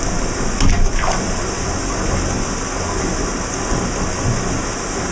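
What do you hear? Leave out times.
Bath tap running: a steady stream of water pouring into a partly filled bathtub.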